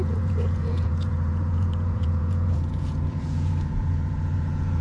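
Fishing boat's onboard engine running, a steady low drone, with a few faint clicks on top.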